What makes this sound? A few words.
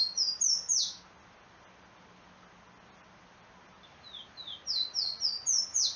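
warbler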